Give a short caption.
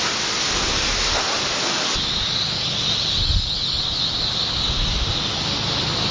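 Self-serve car wash pressure wand spraying water onto a car, a steady hiss.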